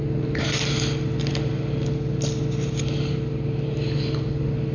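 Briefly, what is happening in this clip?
Steady low electrical hum.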